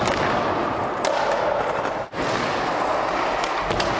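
Skateboard wheels rolling on a smooth concrete floor, with several sharp clacks of the board popping and landing tricks, and the board meeting a ledge near the end. The sound briefly drops out about two seconds in.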